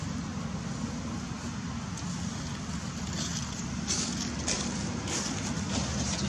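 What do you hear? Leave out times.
Steady low outdoor rumble.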